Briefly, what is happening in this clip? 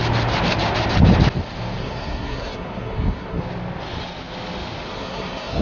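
Hand-sanding the edges of a knife blank's handle clamped in a vise, smoothing them off.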